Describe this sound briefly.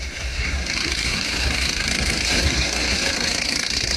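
Go-kart engine running at racing speed, heard from on board the kart together with a steady rush of wind and track noise.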